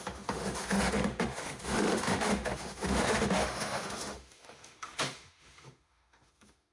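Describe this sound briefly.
Close, loud crunching and crackling of freezer frost.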